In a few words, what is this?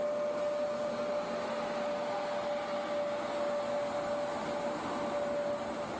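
train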